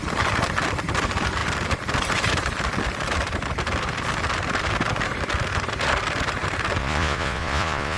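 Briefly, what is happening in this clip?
Steady rush of wind through the open window of a moving JR West 115 series electric train, over the train's low running rumble.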